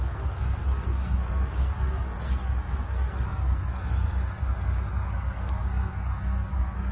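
A steady, high-pitched drone of insects over a low, uneven rumble.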